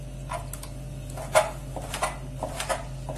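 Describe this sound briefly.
Kitchen knife slicing and cubing lamb liver on a plastic cutting board: irregular taps and knocks of the blade meeting the board, over a steady low hum.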